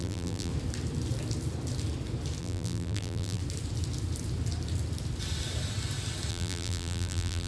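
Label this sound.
passenger train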